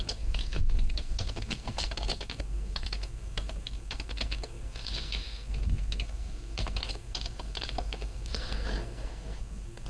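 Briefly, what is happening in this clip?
Computer keyboard being typed on.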